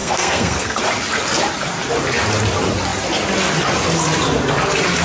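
Water sloshing and lapping as rowboats' oars stroke through a cave river, with small scattered splashes.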